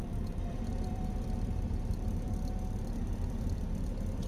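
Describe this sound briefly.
A car idling, heard from inside the cabin: a steady low rumble.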